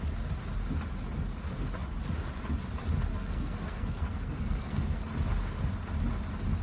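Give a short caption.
Heavy rain pouring onto a car's roof and windows, heard from inside the cabin over the steady low rumble of the car driving.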